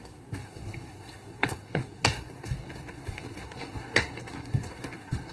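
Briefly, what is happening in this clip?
Wooden spatula stirring a curry of pork bones and vegetables in a non-stick wok, with irregular knocks and scrapes against the pan. A low simmering sound of the broth runs underneath.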